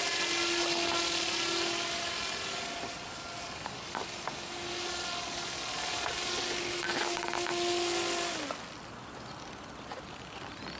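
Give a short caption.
Radio-controlled Magnus-effect model aircraft in flight: a steady motor-and-propeller whine whose pitch bends up and down as it flies about, with a few sharp clicks.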